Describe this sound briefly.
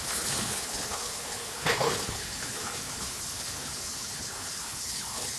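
Steady background hiss.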